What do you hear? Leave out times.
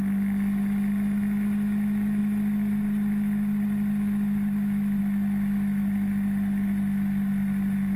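Sport motorcycle engine running at a steady cruise.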